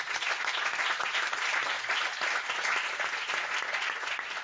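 Audience applause: many people clapping together, thinning toward the end so that single claps stand out.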